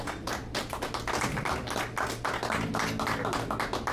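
Small audience applauding: a few people's separate hand claps, irregular and distinct rather than a full roar, starting just as the guitar's last notes die away.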